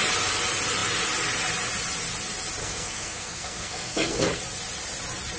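Milk poured into a hot pan of ghee-fried ground moong dal and melted sugar, sizzling steadily and slowly dying down.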